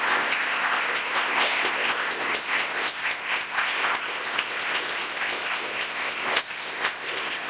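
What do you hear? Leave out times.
Audience applauding, breaking out suddenly and going on steadily.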